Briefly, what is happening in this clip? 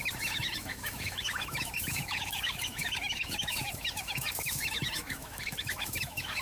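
A pack of African wild dogs twittering: many short, high-pitched chirps overlapping without pause. These are the bird-like calls the pack makes during its greeting and bonding ritual.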